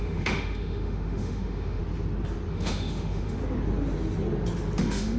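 Steady low rumble of a furnace, with a few light knocks and clinks of metal tools. A short rising tone comes near the end.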